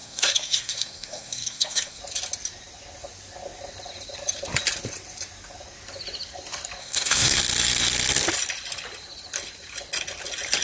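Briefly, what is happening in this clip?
Scattered light clicks and rustling.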